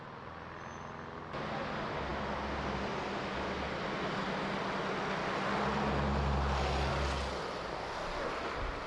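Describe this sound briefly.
Cars passing in street traffic. One car's engine accelerates hard.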